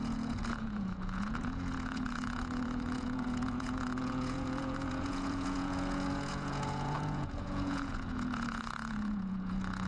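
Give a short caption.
BMW E36 328i's 2.8-litre straight-six engine heard from inside the cabin under hard track driving.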